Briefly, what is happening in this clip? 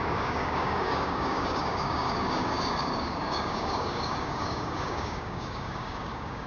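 Airbus A320's IAE V2500 turbofan engines on final approach: a steady jet rush that swells as the airliner comes close, with a thin whine slowly falling in pitch.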